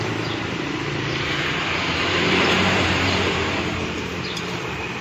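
A motor vehicle's engine running nearby, a steady low hum over a steady hiss, with a short sharp click about five seconds in.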